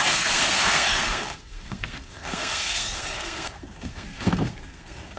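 A loaded Saranac canoe's hull scraping over grass and sand as it is shoved into the lake, in two long scrapes about a second and a half each, with a few light knocks after.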